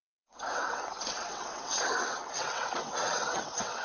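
Body-worn camera picking up an officer's own movement: rustling and scraping with a few sharp clicks over street noise, starting about half a second in. The loudest click comes about three seconds in.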